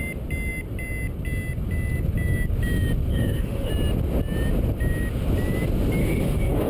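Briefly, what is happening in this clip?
Paraglider's variometer beeping in a quick regular pulse, its pitch rising, sinking and rising again: the climb tone that signals the wing is going up in rising air. Steady wind rush on the microphone underneath.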